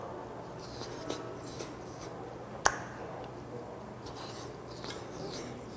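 Close-up chewing and mouth sounds of a man eating boiled pufferfish meat, with a single sharp click about two and a half seconds in.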